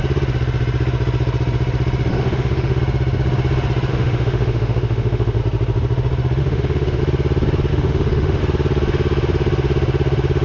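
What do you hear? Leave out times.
Road motorcycle engine running at low, steady revs while being ridden over a dirt track.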